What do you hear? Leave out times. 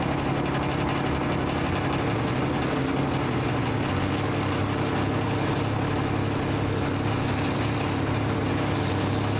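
Vintage tractor engine running hard under full load, holding a steady note while pulling the weighted sled.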